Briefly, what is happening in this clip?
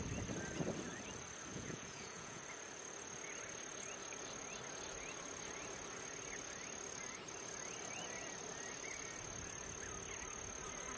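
Steady, high-pitched drone of a summer insect chorus.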